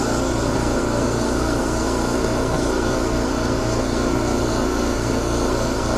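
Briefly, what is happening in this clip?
Air compressor running steadily.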